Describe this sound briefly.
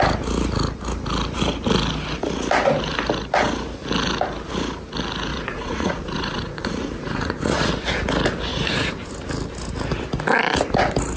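Young cat purring, with scattered small clicks.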